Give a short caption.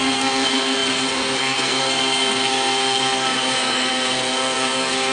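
DeWalt DW734 benchtop thickness planer running with a steady high motor whine while it feeds an ash board through its cutterhead.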